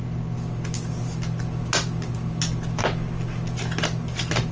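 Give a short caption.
Trading cards handled and slid against each other, with a few light clicks.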